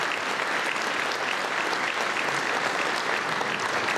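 Audience applauding steadily at the end of a speech.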